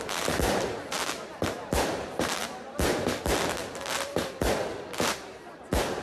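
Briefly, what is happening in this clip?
Daylight fireworks.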